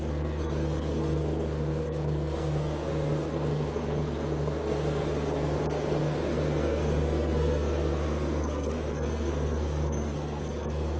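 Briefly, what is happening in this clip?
WDP-3A diesel-electric locomotive pulling a passenger train out of the station with a steady low engine drone, as double-decker passenger coaches roll past close by with faint clicks.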